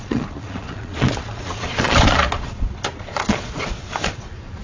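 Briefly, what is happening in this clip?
Cardboard toy-gun boxes being handled and shifted: scattered knocks and taps.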